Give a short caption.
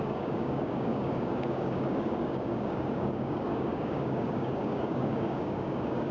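Hurricane-force wind and driving rain and spray blowing steadily across a ship's open deck, a loud constant rushing noise with wind buffeting the microphone and a faint low steady hum beneath.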